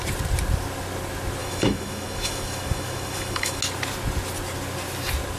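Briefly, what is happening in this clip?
Handling noise of Makita TD171D and TD170D cordless impact drivers being turned over in the hands, their plastic housings and batteries knocking.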